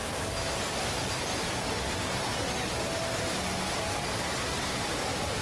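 Steady, even rush of the HSBC Rain Vortex, a large indoor waterfall pouring as a thick column of water from an opening in the glass roof.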